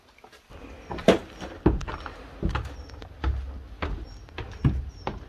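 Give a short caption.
Footsteps climbing a stairwell.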